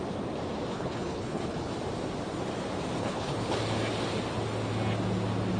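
Sea waves washing on a shore: a steady hiss of surf that swells slowly, with a low steady hum coming in about halfway through.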